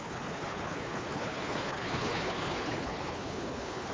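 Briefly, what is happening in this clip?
Rough sea surf breaking and washing up a sand-and-pebble beach.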